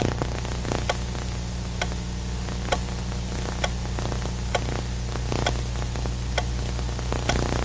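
A clock ticking evenly about once a second, over a steady low hum and hiss.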